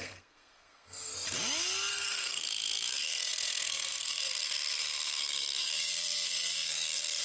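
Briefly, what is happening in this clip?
Handheld electric power tool, drill-type, run in trigger bursts with its whine rising and falling in pitch as the speed changes.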